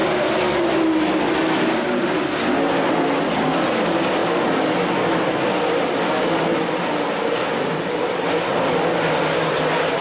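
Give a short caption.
A field of dirt late model race cars running laps on a dirt oval. Their V8 racing engines are loud and continuous, the pitch swelling and falling as the pack passes and accelerates off the corners.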